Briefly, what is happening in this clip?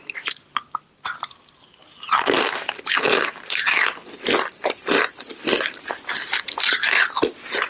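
Chunks of dry edible clay being bitten and chewed, a fast run of crisp crunches.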